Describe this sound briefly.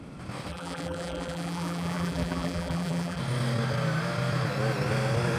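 Small gasoline engine of a landscaping power tool running steadily.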